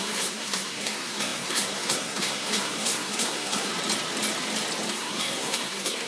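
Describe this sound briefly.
Nanjiang HD-200 roll-fed square-bottom paper bag making machine running at production speed.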